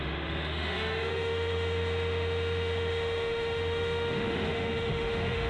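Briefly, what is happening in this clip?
Align T-Rex 550 electric RC helicopter, heard from the camera on board.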